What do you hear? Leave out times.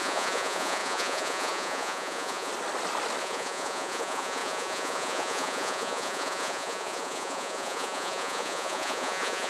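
Fast river current rushing through rapids: a steady, unbroken hiss of whitewater.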